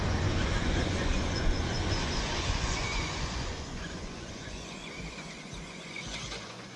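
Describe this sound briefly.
Electric motor and drivetrain of a 1/12 scale 2WD RC truck whining while it drives across loose sandy dirt, the tyres churning the sand and the sound rising and falling with the throttle.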